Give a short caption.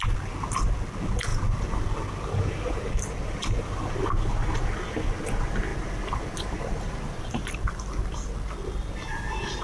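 A person chewing a mouthful of veg fried rice eaten by hand, with many short, scattered wet mouth clicks.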